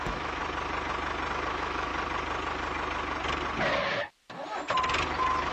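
Tractor engine running steadily. It cuts out sharply about four seconds in, then starts up and runs again.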